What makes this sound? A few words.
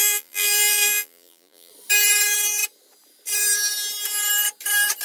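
angle grinder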